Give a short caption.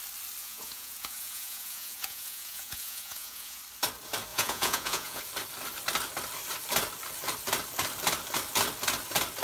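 Chicken breast frying in avocado oil in a skillet: a steady sizzle with sharp crackling pops of spitting oil.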